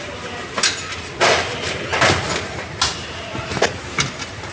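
About five separate knocks and clunks as the removed Audi Q7 front seat is shifted around at the open door, the sharpest knock just before the end.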